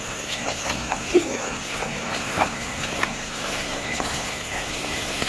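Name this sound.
rooster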